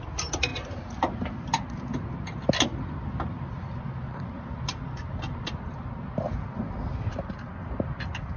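Scattered light metallic clicks and taps of shock-mounting hardware and hand tools being handled while a new front shock absorber is fitted through the lower control arm, over a low steady rumble.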